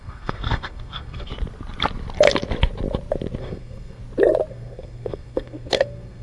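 Handling noise from an action camera in a waterproof housing as it is taken underwater: irregular clicks and knocks, the loudest about two and a half and six seconds in. A low steady hum comes in about four seconds in.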